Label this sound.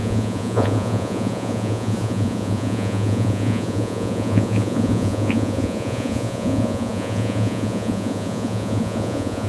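mechanical hum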